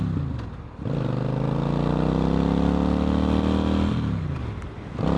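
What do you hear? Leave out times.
Suzuki Marauder cruiser motorcycle engine pulling through two upshifts.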